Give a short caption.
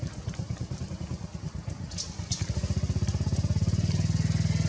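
A motor vehicle engine running.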